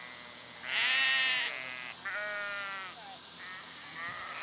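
A flock of black-faced sheep bleating, four wavering calls in turn, the loudest and longest about a second in.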